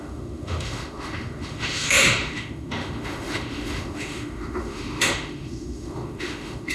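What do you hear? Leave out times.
A few scattered knocks and clicks over a faint steady background.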